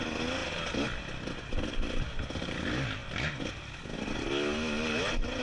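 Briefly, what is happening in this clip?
Dirt bike engine revving up and down over and over as it is ridden along a rough woods trail, with a few sharp knocks and scrapes from the bike over the ground and brush.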